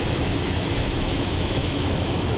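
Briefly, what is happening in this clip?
Diesel engine of a ČKD T478-family (Class 749/751) locomotive working at the head of a passenger train, heard from a carriage window along with the wheels running on the rails, and with some wheel squeal on a curve.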